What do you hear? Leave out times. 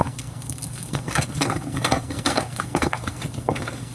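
Pit bull gnawing a large beef bone.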